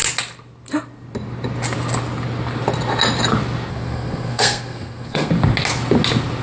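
Aluminium soda can handled over a glass of ice: scattered light clicks and taps, a few sharper ones, as root beer that froze in the can is worked out into the glass. A faint low hum runs underneath.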